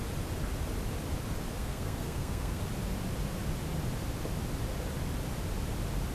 Soundscapes > Indoors
Ambience Indoor QuietRoomTone
Record - zoom-h1n
ambient, atmosphere, background, field-recording, indoor, low-noise, quiet, room-tone, silence, soundscape, subtle